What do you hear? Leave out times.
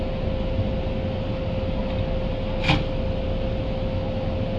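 Kobe Electric Railway 1000 series electric train standing at the platform, its on-board equipment giving a steady hum with a constant mid-pitched tone.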